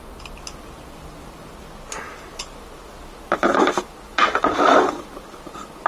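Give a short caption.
Nested metal square tubes of a telescoping torque shaft being handled on a desk: scattered light clicks.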